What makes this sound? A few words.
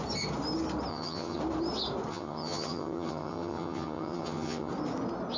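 pigeon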